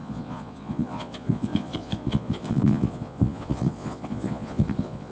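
Horse cantering on a sand arena: a run of dull hoofbeats, several a second, growing louder and loudest about halfway through as it passes close by.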